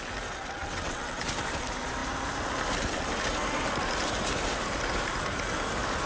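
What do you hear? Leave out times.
Sur-Ron electric dirt bike ridden at low speed: a faint wavering motor whine over heavy wind and rumble noise.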